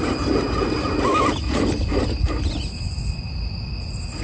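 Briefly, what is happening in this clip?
Electric motor and gear drivetrain of a 1:10 RC rock crawler, a Laegendary Grando, driving in short bursts as it climbs a stone step.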